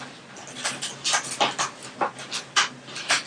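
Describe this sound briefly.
Gift items and their packaging being handled: a run of short rustles and light knocks.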